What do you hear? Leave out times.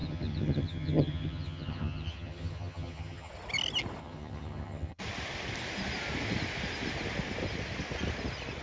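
Beach ambience: small waves washing onto the sand and wind gusting on the microphone, swelling several times.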